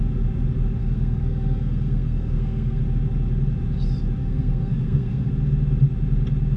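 Peugeot 205 GTI's 1.6-litre four-cylinder engine idling steadily, heard from inside the cabin.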